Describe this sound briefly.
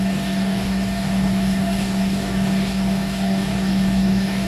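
Motorized treadmill running at a steady speed: an even motor hum with the whir of the moving belt.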